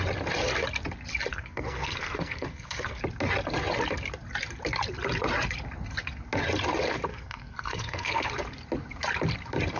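Watery liquid fertilizer sloshing and swirling in a plastic bucket as it is stirred with a stick, in uneven strokes.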